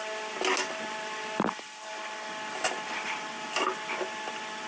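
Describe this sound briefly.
A power tool's motor runs with a steady pitched tone that dips and rises as it works.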